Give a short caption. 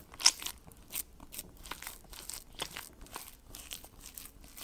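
Hands kneading and pressing sticky gluten-free multigrain sourdough dough in a glass bowl, making a run of irregular short wet smacks and clicks.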